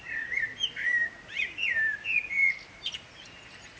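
Blackbird singing one phrase of fluty, warbling notes, with a brief high twitter near the end of the phrase.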